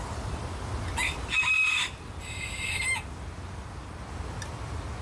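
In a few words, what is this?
rooster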